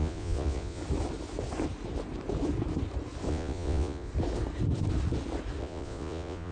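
Footsteps in snow, soft irregular scuffs, with one louder thump about four and a half seconds in.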